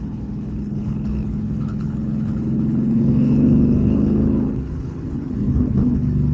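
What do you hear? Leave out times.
2014 Ford Mustang GT's 5.0 V8 engine running under way.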